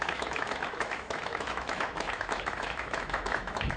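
Crowd applauding, many hands clapping densely.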